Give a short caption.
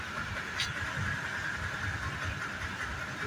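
Steady hum of a petrol pump dispensing fuel into a car's tank, over a low rumble.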